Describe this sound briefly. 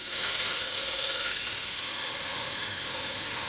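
Scroll saw running with a number 3 Pegas modified-geometry reverse-tooth blade cutting through a wooden blank.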